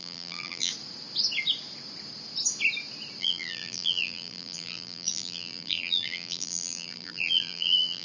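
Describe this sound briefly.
Crickets trilling steadily at a high pitch, with many short bird chirps and calls over them throughout.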